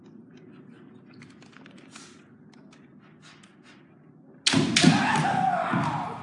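Kendo exchange: faint light clicks as the bamboo shinai tips touch, then about two-thirds in a sudden loud clash, with sharp cracks of shinai strikes and stamping feet under both fighters' loud kiai shouts, which fade away near the end.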